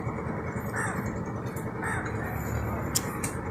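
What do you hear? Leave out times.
A crow cawing faintly, a few short caws over quiet outdoor background noise.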